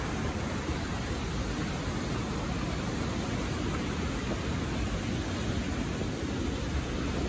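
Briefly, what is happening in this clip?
Steady rush of a whitewater river tumbling over rocks.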